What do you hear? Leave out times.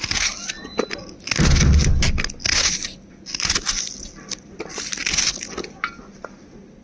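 Peeled raw onions being cut with a knife.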